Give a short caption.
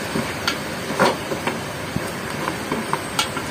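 Spoon stirring in a cooking pot, knocking against its sides in about a dozen irregular light clicks.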